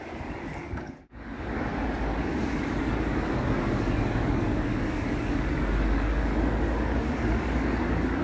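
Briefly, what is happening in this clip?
Steady city street noise of passing traffic, with wind rumbling on the microphone.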